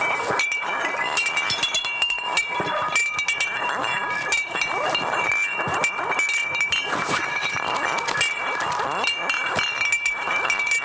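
Recyclable cans and packaging being handled and shaken, a dense run of clinks, rattles and crinkles over a steady high ringing tone.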